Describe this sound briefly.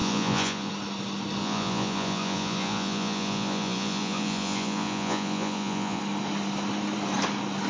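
Heavy diesel engine running steadily as a Hitachi hydraulic excavator loads rocks into a truck's steel cargo bed.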